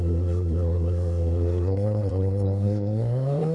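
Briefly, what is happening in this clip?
Yamaha R6's 600 cc inline-four engine heard from the rider's seat, running steady.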